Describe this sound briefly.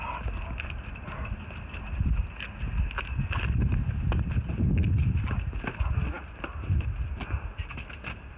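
A dog and its handler walking on asphalt: irregular footsteps and low thumps of handling or wind on the phone's microphone, with scattered light clicks.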